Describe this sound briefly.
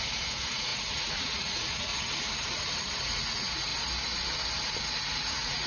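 Steady construction machine noise with a hissing edge and a low rumble underneath, without pause, on a concrete-chipping job.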